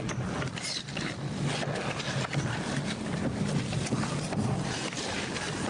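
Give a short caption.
Steel tank track links clanking and scraping as they are levered with pry bars, many short metallic knocks over a steady low rumble.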